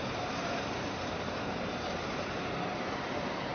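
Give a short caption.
Steady wind noise on the microphone over a low, steady engine hum.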